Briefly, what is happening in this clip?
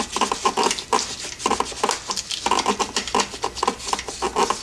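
Shop rag damp with throttle body cleaner being rubbed around the inside of a car's throttle body and its flap in quick repeated wiping strokes, scrubbing off oily grime.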